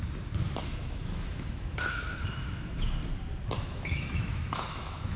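Pickleball play: sharp pops of paddles striking the plastic ball, about five at irregular spacing, with short squeaks of sneakers on the hardwood floor over a steady low rumble of the hall.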